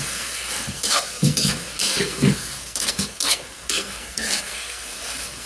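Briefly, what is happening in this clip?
Sautéing in a pan: a steady sizzle of frying with a spatula or ladle scraping and knocking against the pan as the food is stirred.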